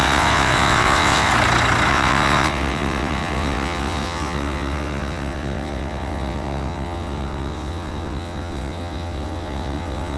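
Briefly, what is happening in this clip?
2006 Volvo FM400 truck's inline-six diesel engine idling steadily.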